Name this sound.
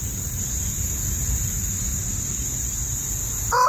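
rooster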